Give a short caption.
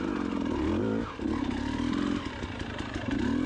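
Dirt bike engine ridden along a rough trail, the throttle opened and closed over and over so the engine note rises and falls, with a few brief drops when the throttle is shut.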